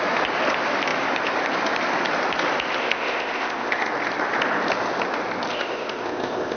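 A small group of spectators applauding, many hands clapping at once.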